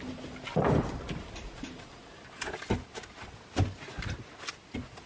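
A heavy thump about half a second in, followed by several lighter knocks and clicks.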